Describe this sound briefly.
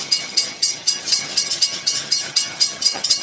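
WCH mechanical crossing bells ringing in rapid, even strokes over the rumble and clatter of a freight train of covered hopper cars rolling through the crossing.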